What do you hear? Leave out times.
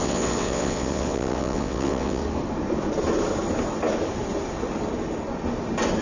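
Passenger express train rolling slowly into a station, heard from aboard the coach: a steady rumble of wheels on rail.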